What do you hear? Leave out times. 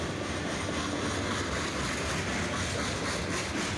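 Freight train cars rolling past close by.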